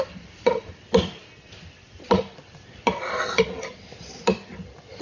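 Metal utensil stirring a thick slime mixture of glue and shaving foam in a ceramic bowl, knocking against the bowl in about seven sharp clicks, with softer stirring noise between them.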